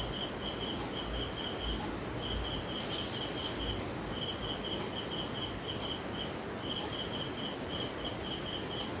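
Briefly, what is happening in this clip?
Crickets chirping in short trains of rapid pulses with brief gaps between them, over a steady high-pitched whine.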